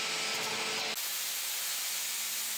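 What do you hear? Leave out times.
Woodworking factory machinery running: a steady hiss over a low hum.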